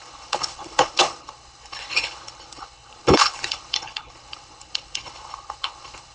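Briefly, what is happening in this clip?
Handling noise of small parts on a tabletop: scattered clicks and taps of a 3D-printed plastic holder, an LED ring and a small DC spindle motor being picked up, fitted and set down.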